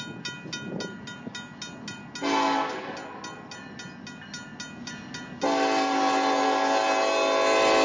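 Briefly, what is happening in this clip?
A RACO mechanical crossing bell rings in rapid, even strikes while the lead Ferromex locomotive of a freight train sounds its multi-note horn in the grade-crossing pattern: long, long, short, long. After the last blast the locomotives pass close by with a loud rumble of engines and wheels on the rails.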